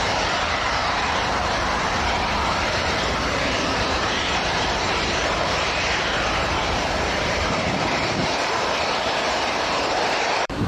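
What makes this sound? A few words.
jet engine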